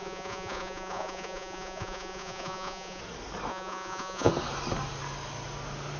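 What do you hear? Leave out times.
Self-service car-wash high-pressure lance spraying a dirty motorcycle on the dirt-loosening program: a steady hiss of the water jet spattering off the bike, with a few sharp clicks along the way.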